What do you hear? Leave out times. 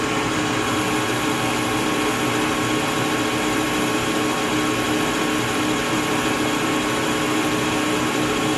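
Metal lathe running steadily with a motor whine while turning a rifle barrel's muzzle end down to the major diameter for a 1/2-28 thread.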